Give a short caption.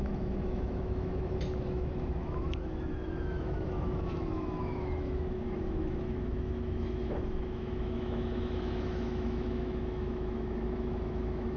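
MAN Lion's City 12C city bus running under way.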